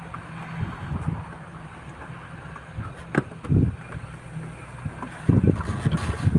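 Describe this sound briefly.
Wooden stick stirring sugar syrup in a plastic bucket: irregular low sloshing and dull knocks.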